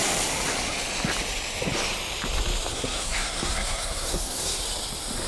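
Lit fuse of a Pyroland Single Bells Brokat single-shot bomb tube burning with a steady hiss, with scattered light clicks, as it burns down toward the lift charge.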